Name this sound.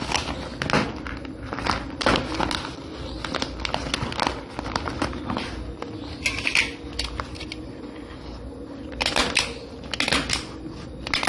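packaging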